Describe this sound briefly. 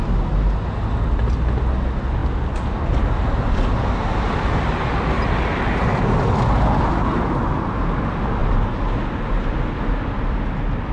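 City street traffic heard from a moving bicycle: three cars pass one after another, each swelling and fading, over a steady low rumble.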